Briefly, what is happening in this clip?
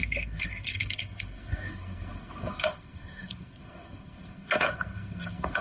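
Metal chain of a chain-type oil filter wrench clinking and rattling as it is worked around an ATV's oil filter to loosen it: scattered clicks.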